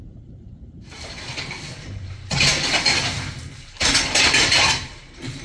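A shovel scraping through loose rubble and gravel, with stones clattering, in two loud spells of about a second each.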